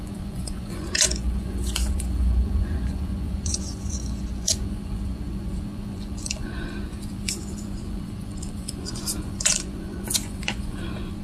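Hands handling a small paper tab and double-sided score tape: scattered light paper rustles and a few sharp little clicks, over a faint steady hum.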